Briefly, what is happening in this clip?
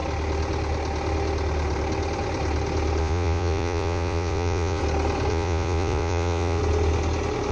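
Belarus 510 tractor's diesel engine running steadily under load, pulling a mounted potato planter.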